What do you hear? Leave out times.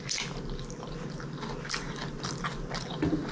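Close-miked chewing with many crisp, irregular crunching bites.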